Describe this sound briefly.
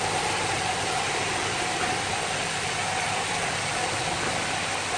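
A large horizontal band sawmill running, with its carriage travelling along the rails through a big log: a steady, dense machine noise of motors and blade. The sound shifts abruptly a few times.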